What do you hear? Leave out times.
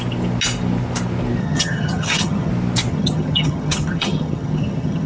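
A person slurping spaghetti strands and chewing, with many short wet mouth and lip smacks scattered throughout, over a steady low hum.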